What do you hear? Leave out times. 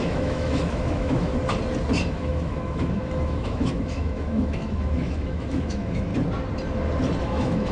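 Zamperla Air Force 5 suspended coaster train running along its overhead steel track: a steady loud rumble of wheels on rail.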